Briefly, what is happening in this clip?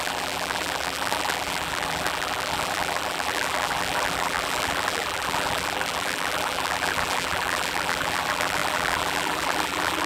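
Several wire sparklers burning at once on a spinning hand-held sparkler frame, giving a steady fizzing hiss.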